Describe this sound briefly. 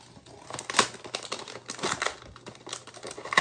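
Plastic wrapper around a stack of trading cards crinkling and tearing as it is opened.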